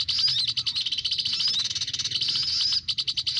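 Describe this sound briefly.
Sunbird-call lure recording played through a speaker to draw olive-backed sunbirds to a trap: a dense, rapid, high chittering that goes on almost without a break.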